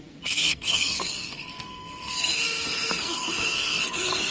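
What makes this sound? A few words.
RC car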